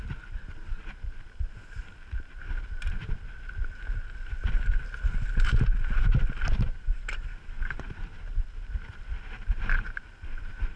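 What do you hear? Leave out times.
Mountain bike riding down a rough gravel trail, heard close up: wind rushing over the microphone, tyres crunching on gravel, and the bike knocking and rattling over bumps, with a steady high whine underneath.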